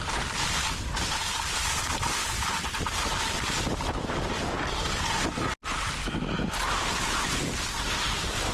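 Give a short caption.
Wind rushing over the microphone of a helmet camera on a fast ski descent, mixed with the skis hissing and scraping over softened spring corn snow. The noise is loud and constant.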